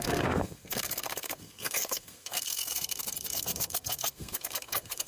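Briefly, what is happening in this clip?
Spokeshave shaving a curved wooden table leg.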